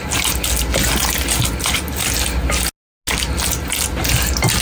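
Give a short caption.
Silicone spatula folding a wet, mayonnaise-bound crab cake mixture in a glass bowl: soft, irregular wet squelches and small clicks.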